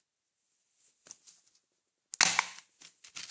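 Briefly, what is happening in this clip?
Plastic Blu-ray case snapped open.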